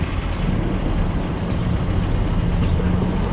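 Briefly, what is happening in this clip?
Motor vehicle engine and road noise, a steady low rumble.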